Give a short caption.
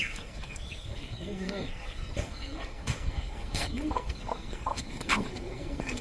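Chickens clucking, mixed with small birds chirping, in short scattered calls.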